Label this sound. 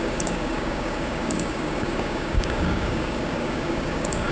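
computer mouse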